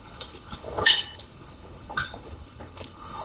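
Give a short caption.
Spoon clinking and scraping against ceramic bowls as sauce is scooped from the braised-fish pot into a bowl: a scattering of sharp, briefly ringing clinks.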